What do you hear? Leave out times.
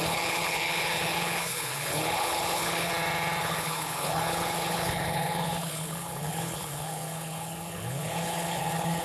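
Small petrol engines of motorised tea-plucking machines running as they shear the tops of tea bushes.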